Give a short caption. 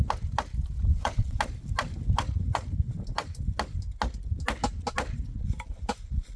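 Hammer driving nails into a wooden coop frame.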